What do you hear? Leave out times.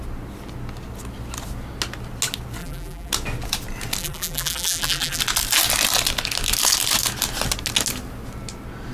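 Foil trading-card pack wrapper crinkling and tearing in the hands, in two busy stretches.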